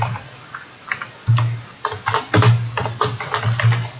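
Typing on a computer keyboard: scattered keystrokes, with a quick run of them about two seconds in.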